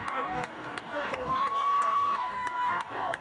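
Spectators yelling encouragement at runners passing on the track, one voice holding a long high shout about halfway through, with sharp claps scattered among the shouts.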